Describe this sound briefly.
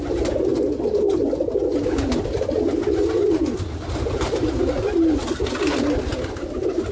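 Domestic pigeons cooing, several birds overlapping in an unbroken low warbling.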